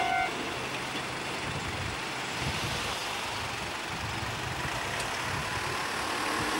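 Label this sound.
crossing bell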